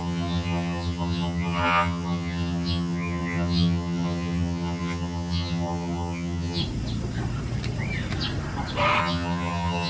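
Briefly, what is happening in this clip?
Chickens clucking.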